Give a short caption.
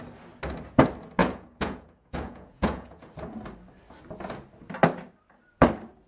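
About fifteen irregular wooden thumps of a hand striking a thin cabinet back panel, knocking it into its grooves.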